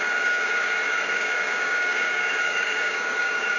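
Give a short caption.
Model train locomotives running on the layout track: a steady electric motor whine over the rumble of wheels on rail.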